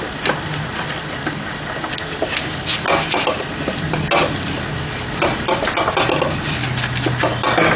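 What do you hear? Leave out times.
Irregular metallic clinks and knocks of motorcycle parts and tools being handled as a swing arm is worked into place. The sharp taps come in scattered clusters, with a few louder clanks.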